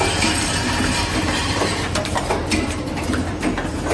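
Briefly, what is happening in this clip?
Automated power-plug assembly line running: a steady machine hum with many irregular clicks and clacks from its stations and conveyor holders.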